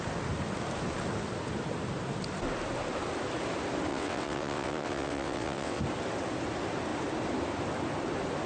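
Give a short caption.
Flash flood debris flow rushing down a dry desert wash.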